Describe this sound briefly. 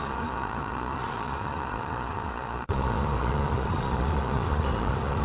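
Steady roar of a glassblowing furnace and its gas burners, with a few sharp metal clinks of hand tools now and then.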